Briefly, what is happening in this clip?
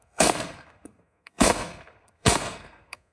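An AR-10 style .308 semi-automatic rifle firing steel-cased ammunition in steady, deliberate shots.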